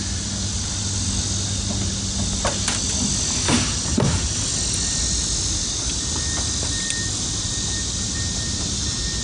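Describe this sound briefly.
Lakeside outdoor ambience with insects droning steadily.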